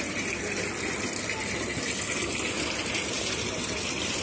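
Pump-driven garden fountain running: water falling and splashing steadily into its basin.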